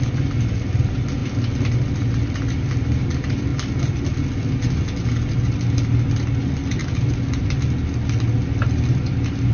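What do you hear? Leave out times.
Chicken-and-tofu meatballs sizzling in a frying pan, a constant fine crackle over a steady low mechanical hum.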